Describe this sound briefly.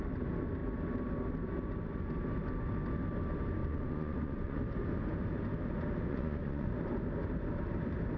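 Inside the closed cockpit of the KillaJoule electric streamliner sidecar motorcycle, accelerating at full throttle toward 220 mph: a loud, steady rush and rumble, with no combustion engine note.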